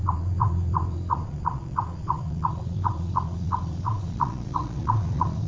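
Eastern chipmunk giving its alarm chip call: a long, even series of sharp single-pitched chips, about three a second, over a low steady hum. The call warns other chipmunks of a predator on the ground or a hawk or owl.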